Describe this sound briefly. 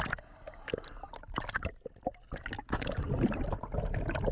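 Water sloshing and gurgling around a submerged camera as a spearfisher swims, coming in uneven surges with scattered clicks and knocks.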